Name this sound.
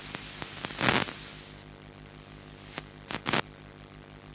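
clicks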